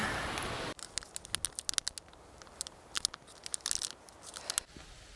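Someone eating a snack bar: a run of sharp, irregular crinkles and crunches from the wrapper and the bites, starting about a second in.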